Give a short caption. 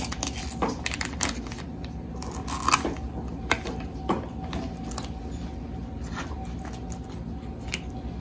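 Kitchen knife cutting ruffed grouse breast meat off the breastbone, making scattered soft crunches and clicks against bone and the plastic bag under the bird, over a faint steady hum.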